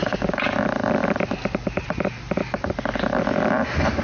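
A toddler making low, creaky grunting sounds while straining, heard as a quick rattle of short clicks with a brief pause about halfway through.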